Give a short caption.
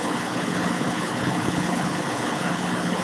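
Diesel semi-truck engine idling steadily.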